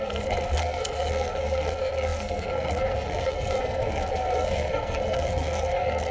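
Bicycle rolling along on asphalt, heard through a handlebar-mounted camera: low wind rumble on the microphone over a steady rolling hum.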